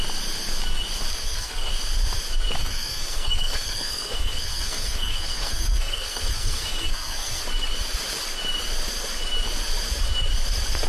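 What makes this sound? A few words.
insects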